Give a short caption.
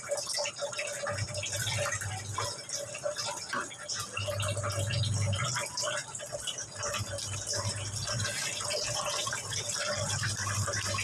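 Chicken in tomato sauce simmering in a nonstick frying pan as a spatula stirs it: faint bubbling and stirring sounds with scattered small clicks.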